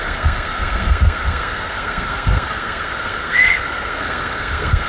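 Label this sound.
surf machine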